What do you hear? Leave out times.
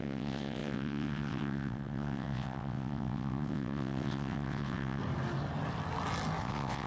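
Ultra4 off-road race cars' engines running hard across the course, several at once, their pitch rising and falling as they accelerate and lift off.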